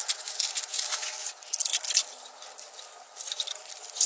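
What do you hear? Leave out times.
Masking tape being peeled off and crumpled.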